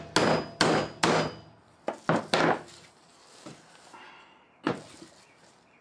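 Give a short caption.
Hammer blows on a gear in a BMW X5 E53 transfer case, driving the gear out so the chain can be changed.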